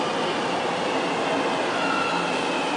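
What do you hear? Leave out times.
São Paulo Metro Line 1 train pulling into an underground station: a steady rumble of wheels on rail grows louder as it nears.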